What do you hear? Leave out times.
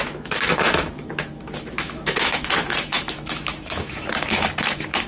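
Plastic snack-style pouch of chia seeds crinkling and rustling as it is handled and opened by hand, a fast irregular run of sharp crackles.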